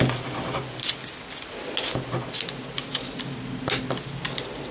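Light, scattered clicks and taps of hands handling a plastic glue bottle and small glitter stars on a card, with one sharper tick about four seconds in.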